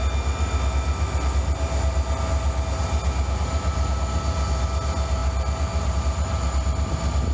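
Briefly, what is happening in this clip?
EMD SD40-2 diesel-electric locomotives, each with a two-stroke V16 engine, running under power as they pass and pull away, with a steady deep rumble.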